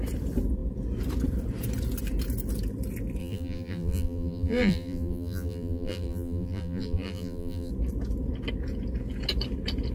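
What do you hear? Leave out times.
Close-up chewing and biting of crispy fried chicken, with many small crisp crunches throughout.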